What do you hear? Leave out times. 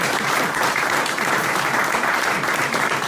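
Audience applauding: many people clapping at once, steady and loud.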